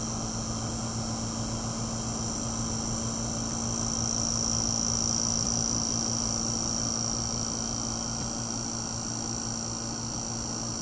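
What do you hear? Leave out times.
Motor spinning a persistence-of-vision LED display at a steady speed.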